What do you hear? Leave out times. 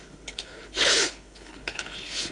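Food and crockery being handled and unpacked on a table.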